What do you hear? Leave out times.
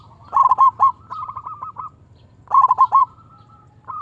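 Local zebra dove (perkutut) singing.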